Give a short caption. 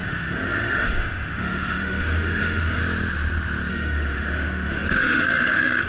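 Motocross dirt bike engine running hard under load, heard from the rider's helmet-mounted camera, its pitch rising and falling as the throttle is worked. The loudest surge.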